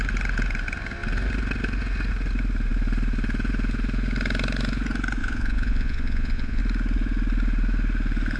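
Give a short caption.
Supermoto motorcycle engine running under way, loud and continuous, its note rising again and again as it accelerates through the gears.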